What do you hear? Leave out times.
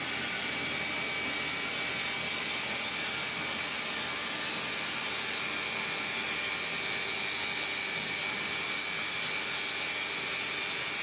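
Shotcrete being sprayed by a robotic spray arm: a steady, loud rushing hiss of concrete and compressed air from the nozzle.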